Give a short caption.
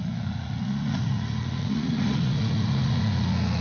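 ATV (quad bike) engine running as the quad rides down a dirt trail toward the microphone.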